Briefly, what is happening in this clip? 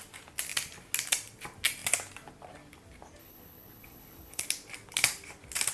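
Kitchen scissors snipping the small legs and shell off a raw Boston lobster tail.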